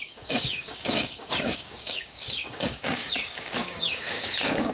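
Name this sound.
chicks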